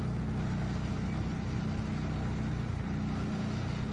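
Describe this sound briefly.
Small engine of an antique-car amusement ride running steadily as the car drives along, with its pitch wavering a little.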